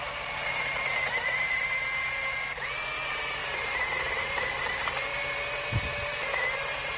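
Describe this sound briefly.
Milwaukee Fuel cordless electric chainsaw running at full speed and cutting through a tree limb: a steady high whine whose pitch sags a little each time the chain bites into the wood.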